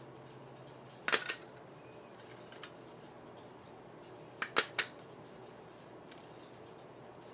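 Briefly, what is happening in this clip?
Hand punch pliers snapping through the thin metal edge of a subwoofer voice-coil former, punching glue holes: three loud clusters of two or three sharp clicks, with a couple of fainter clicks between.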